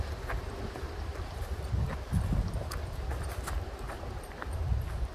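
Footsteps of a person walking on a dry dirt and grass trail, a steady run of short, irregular steps, over a low rumble on the microphone.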